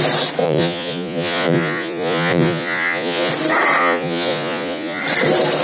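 A hand mixing and squeezing coarse-ground lentil vada batter with chopped onion in a bowl, with a short soft squelch or knock about once a second.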